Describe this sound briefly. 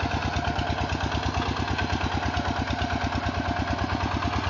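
Perfect RT 140 Plus hand tractor's engine running steadily, with a fast, even firing beat.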